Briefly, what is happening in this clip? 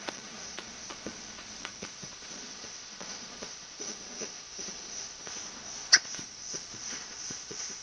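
Footsteps crunching on a dry, leaf-littered dirt trail.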